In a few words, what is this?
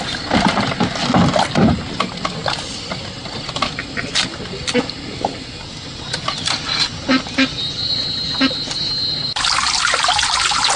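duck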